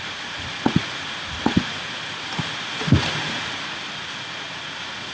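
Computer mouse clicks over a steady hiss: a quick press-and-release pair about a second in, another near two seconds, and a louder single click a little after three seconds.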